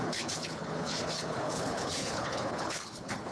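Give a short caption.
South Western Railway Class 450 Desiro electric multiple unit running past at the platform, its third-rail pickup shoes arcing on the snow-covered conductor rail. Irregular sharp crackles and snaps sit over the train's steady running noise.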